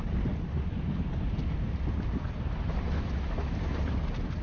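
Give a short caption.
Steady wind buffeting the microphone with a loud low rumble, as from a moving vehicle.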